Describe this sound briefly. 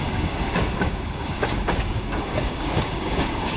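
Freight wagons of a track-maintenance train rolling past close by: a steady rumble of steel wheels on rail with irregular clicks and knocks as the wheelsets cross the rail joints.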